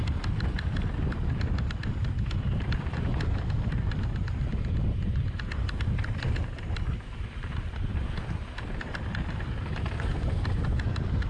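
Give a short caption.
Wind buffeting a helmet-mounted action camera's microphone as a mountain bike rolls fast down a dirt singletrack, the tyres running over the dirt with a constant scatter of small clicks and rattles.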